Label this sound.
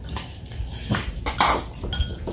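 cutlery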